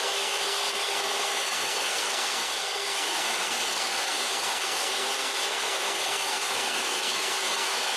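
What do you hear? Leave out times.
Jobsite table saw running as it rips thin strips of wood along the fence.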